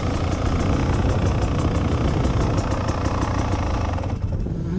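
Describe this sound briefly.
Onboard sound of an enduro motorcycle engine running steadily as the bike rides along.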